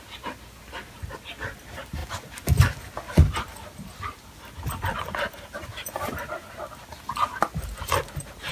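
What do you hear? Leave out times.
Two dogs play-wrestling, panting as they mouth at each other.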